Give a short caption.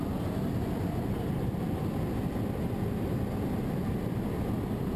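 Jump plane's engine and propeller, heard from inside the cabin as a loud, steady drone during the climb.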